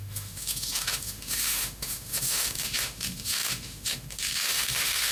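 Thin metallic hot-foil sheet crinkling and crackling as it is peeled up off the card and rolled back. The crackles come in quick bursts and turn into a steadier rustle about four and a half seconds in.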